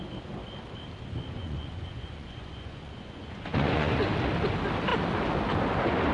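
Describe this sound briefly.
Film thunderstorm sound: a steady hiss of rain.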